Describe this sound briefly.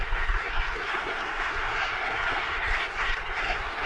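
Dense, continuous din of a Cape gannet breeding colony, thousands of birds calling at once, with a low rumble underneath.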